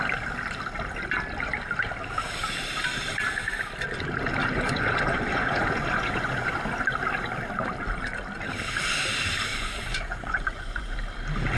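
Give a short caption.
Scuba diver breathing through a regulator underwater.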